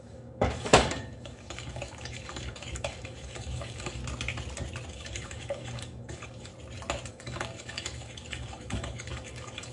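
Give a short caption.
A metal fork beating eggs into creamed butter and sugar in a glass mixing bowl: fast, continuous clinking of the fork against the glass.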